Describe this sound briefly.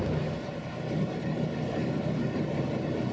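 Tour boat under way: a steady engine drone with water and wind rushing past the deck.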